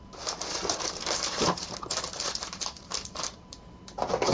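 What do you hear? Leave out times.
A cardboard trading-card hobby box being opened and its foil-wrapped card packs handled, crinkling and rustling in irregular bursts with sharp clicks between.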